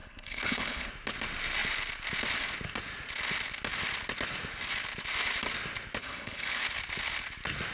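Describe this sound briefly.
Aerial firework display.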